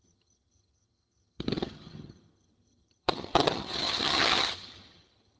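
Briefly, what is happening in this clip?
Consumer fireworks cake (Brothers Pyrotechnics Pyrolife, a 500 g 65-shot cake) firing its shots.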